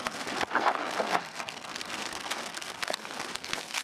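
Campfire crackling and popping in quick, irregular snaps, with a plastic cookie packet crinkling as it is handled.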